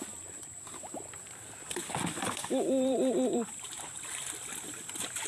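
Stream water sloshing and splashing around a person wading into a shallow muddy creek. About one and a half seconds in come a few sharp knocks, followed by a short, wavering hoot-like call of a few notes lasting about a second.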